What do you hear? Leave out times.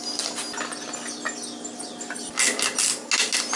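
Hand tools clinking and knocking on metal motorcycle parts as the front end is taken apart.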